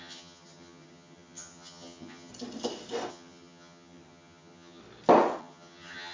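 A hand rustling and scraping through material in a plastic mixing bowl for about a second, then a single sharp knock, the loudest sound, about five seconds in.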